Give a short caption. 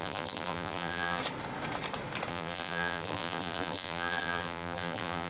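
Crinkling and rustling of a clear plastic kit bag being handled, with many small scattered crackles and clicks.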